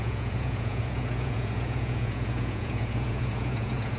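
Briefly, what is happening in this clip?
1987 Ford F250 pickup's engine idling steadily.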